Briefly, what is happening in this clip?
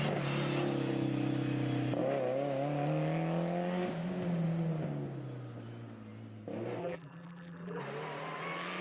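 Subaru Impreza WRX STI rally car's turbocharged flat-four engine driven hard on a stage. Its note climbs and drops again and again as it accelerates, shifts and slows for bends, with a few sudden breaks in the sound.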